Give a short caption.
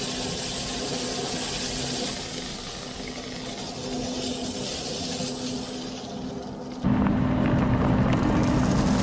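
Kubota SVL97 compact track loader's diesel engine running steadily.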